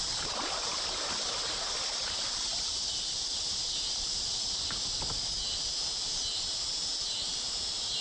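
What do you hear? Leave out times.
A sit-on-top kayak moving down a river.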